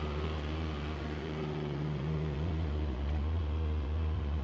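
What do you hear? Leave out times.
Schaeff-Terex HR20 mini excavator's diesel engine running steadily while the operator works the boom and bucket.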